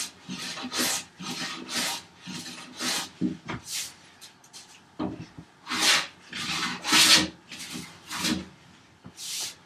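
Hand plane taking short strokes across a laminated wooden workbench top, each stroke a brief shaving sound, about two half a second in runs, with pauses about four and eight and a half seconds in. It is shaving down marked high spots to flatten the bench top.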